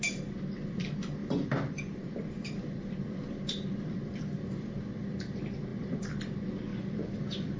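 Small, scattered wet clicks and taps of people eating with their hands: fingers tearing fried chicken over rice, mouths chewing, cups handled, with two louder knocks just under one and a half seconds in. A steady low hum runs underneath.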